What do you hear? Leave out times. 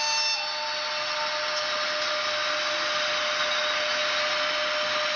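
ESU LokSound 4.0 sound decoder in a Fleischmann BR103 model electric locomotive, playing the locomotive's running sound through its small speaker. A whine rises in pitch as the locomotive speeds up and holds steady over a constant hiss.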